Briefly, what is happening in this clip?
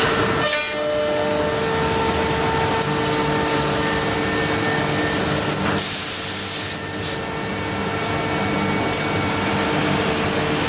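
HOMAG BAZ 32 CNC woodworking machining centre running.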